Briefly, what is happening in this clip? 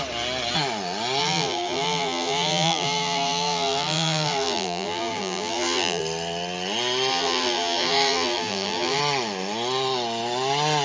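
Two-stroke chainsaw cutting through a large cengal hardwood log.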